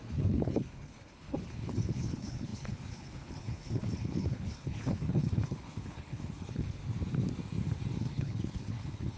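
Outdoor ambience made up of an uneven low rumble that rises and falls without a rhythm, with faint, thin, high insect chirring above it.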